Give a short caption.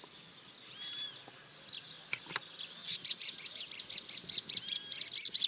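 Small birds chirping and calling in short high notes.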